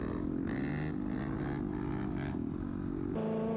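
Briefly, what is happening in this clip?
Engines of a side-by-side UTV and dirt bikes running at speed, their pitch rising and falling with the throttle, with a high whine that climbs and drops. The sound changes abruptly several times.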